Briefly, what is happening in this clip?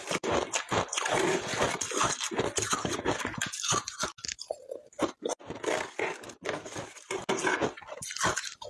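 Close, loud crunching and chewing of shaved ice in the mouth, irregular and continuous with brief pauses, along with a metal spoon scraping more ice out of a plastic tub.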